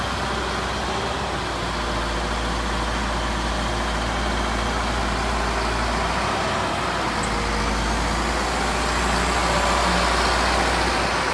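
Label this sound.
wheel loader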